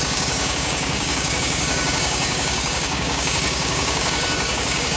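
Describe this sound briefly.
Homemade engine-driven bandsaw mill running steadily as it saws lengthwise through an old teak log, a continuous mechanical drone.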